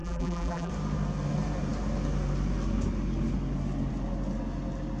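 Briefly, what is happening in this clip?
A car driving past on the road.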